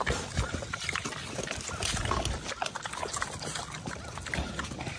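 Vietnamese potbelly pigs chomping on apple, a faint string of irregular wet crunches and smacks.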